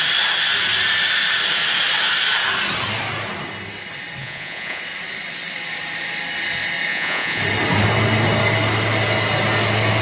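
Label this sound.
CNC router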